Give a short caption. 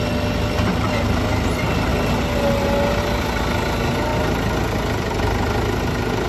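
JCB 3DX backhoe loader's diesel engine running steadily, heard up close.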